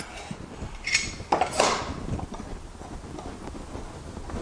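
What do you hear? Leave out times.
Wooden workpieces being handled on a workbench: irregular knocks, clinks and short scrapes.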